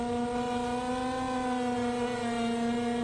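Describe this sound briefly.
Propellers and motors of a W500 VTOL model plane, heard up close from its onboard camera.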